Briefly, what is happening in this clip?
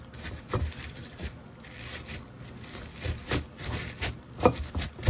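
Food preparation by hand.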